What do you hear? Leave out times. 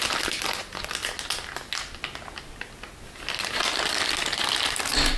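Clear plastic bags of RC kit parts crinkling in spells as hands handle them, with a few sharp knocks as parts are put down on the wooden table.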